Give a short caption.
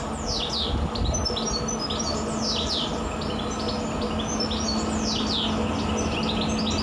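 Small birds singing and chirping repeatedly, with quick trills, over a faint steady hum that slowly grows as a Class 331 electric multiple unit approaches.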